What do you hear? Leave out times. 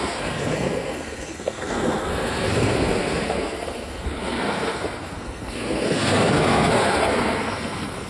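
Ocean surf: waves breaking and washing in.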